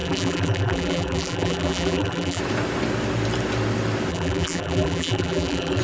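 Sparse, crisp crunches and crackles of tortilla strips as nachos are chewed and the chips on the plate are picked through by hand. The two sharpest come about four and a half seconds in, over a steady low hum.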